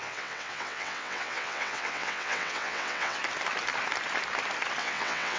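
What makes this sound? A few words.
applause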